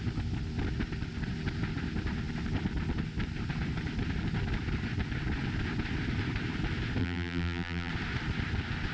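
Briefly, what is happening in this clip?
Motorboat running at speed.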